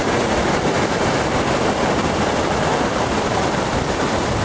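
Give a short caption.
A tall waterfall pouring steadily at close range: a loud, even rushing noise that does not change.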